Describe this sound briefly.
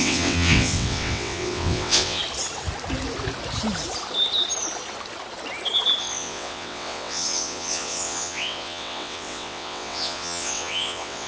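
Birds chirping in short rising calls over a steady hiss.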